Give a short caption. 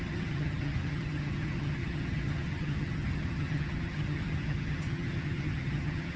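Steady cabin noise of a Boeing 787-8 airliner on final approach.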